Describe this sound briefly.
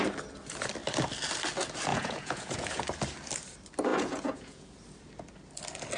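Packing tape and wrapping being torn and pulled off shipped boxes, with irregular crinkling and crackling.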